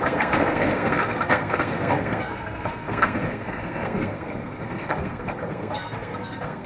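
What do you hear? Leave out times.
1904 Aveling & Porter R6-type steam road roller on the move over cobbles: a dense mechanical clatter of its engine and gearing with the iron rolls rumbling on the stones.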